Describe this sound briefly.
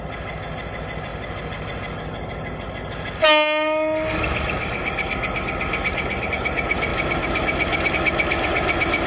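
GM G22 diesel locomotive sounding its horn in three short blasts.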